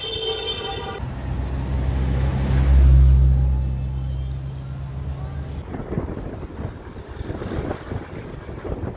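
A held vehicle horn sounds for a couple of seconds. A low vehicle engine rumble follows, swelling to its loudest and then stopping abruptly. The rest is wind buffeting the microphone. Each change is sudden, like a cut between clips.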